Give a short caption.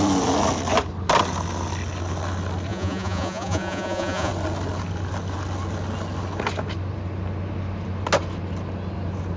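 Skateboard rolling over rough concrete, a steady wheel rumble.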